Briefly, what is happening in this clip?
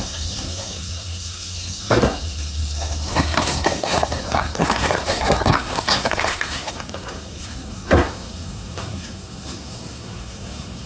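Grocery packaging and plastic bags rustling as items are handled on a countertop, with a few sharp knocks as things are set down.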